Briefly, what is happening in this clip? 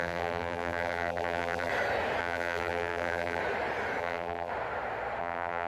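Intercity passenger train's coaches rolling past on the far track and drawing away, a steady wheel-on-rail rush.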